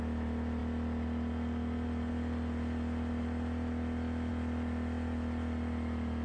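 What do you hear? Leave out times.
ATV engine running under steady throttle.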